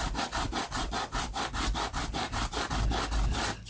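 A cast Jesmonite bar rubbed back and forth on sandpaper, sanding its end down to fit, in fast even rasping strokes about seven a second that stop shortly before the end.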